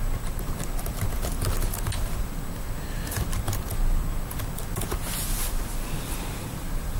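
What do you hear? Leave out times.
Typing on a computer keyboard: faint, irregular key clicks in short bursts while code is edited and a script is rerun.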